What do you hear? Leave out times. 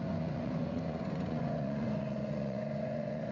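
General Motors 6046 tank powerplant, twin Detroit Diesel 6-71 two-stroke diesels, running steadily with a whine over the engine noise.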